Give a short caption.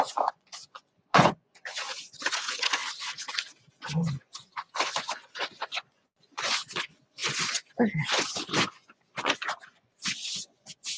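Repeated bursts of rustling and scraping from materials being handled by hand, with a few sharp clicks between them.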